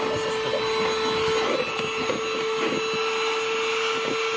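Cordless vacuum cleaner running steadily with a constant whine while vacuuming a car's interior, with small scuffs as the nozzle moves over the surfaces.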